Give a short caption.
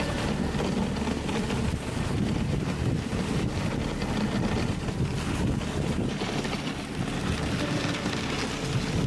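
Moving dog sled on packed snow: the runners scraping and hissing, with wind buffeting the microphone.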